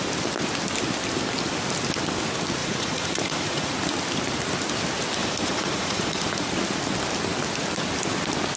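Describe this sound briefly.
Wood fire crackling: a soft steady hiss broken by irregular sharp pops and snaps from the burning logs.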